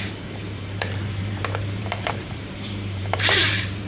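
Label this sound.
toy excavator motor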